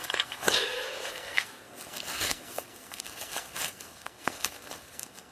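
Irregular crackles, rustles and light knocks from hands-on handling and moving about the hive, with dry pine needles underfoot.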